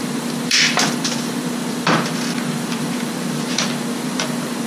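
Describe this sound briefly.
Sharp clicks and snips of a hand cutting tool as a rubber vacuum hose is trimmed to length.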